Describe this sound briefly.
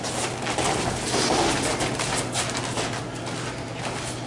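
Light-contact kung fu sparring: irregular slaps and thuds of strikes, blocks and footwork on the mats.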